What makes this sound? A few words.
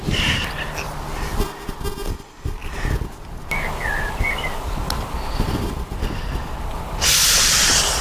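golf putt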